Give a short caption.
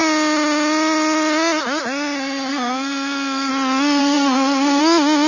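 Large two-stroke chainsaw cutting into a thick tree trunk, its engine pitch sagging under load.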